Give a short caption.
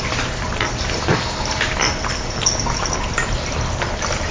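Two cats eating from food bowls close to the microphone: a run of irregular wet smacking and chewing clicks.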